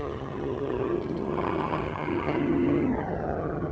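Skateboard sliding down a long steel handrail: a continuous scraping grind with a ringing tone that slowly falls in pitch, growing louder about three seconds in.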